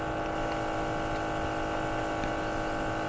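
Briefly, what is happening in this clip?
A Trak-It IIIa multi-gas detector makes a steady, many-toned motor hum during its auto-zero.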